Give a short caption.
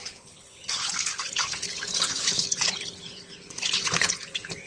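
Rustling and crackling of a cast net, dry leaves and plastic litter being handled on mud as fish are picked out of the net.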